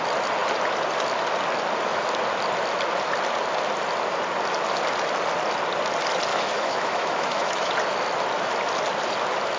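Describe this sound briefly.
Steady rushing of a fast-flowing river current, running at about 8 miles an hour.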